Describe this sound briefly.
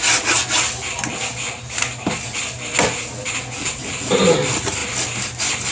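Kitchen knife sawing through raw pork on a cutting board: repeated scraping strokes.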